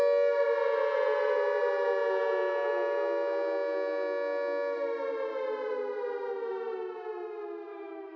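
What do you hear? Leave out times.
Air raid siren sounding.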